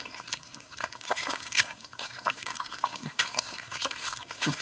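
Bare hands groping and digging in shallow muddy water: irregular small splashes, squelches and drips.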